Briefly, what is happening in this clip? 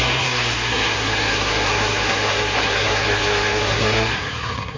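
Gas-powered ice auger engine idling.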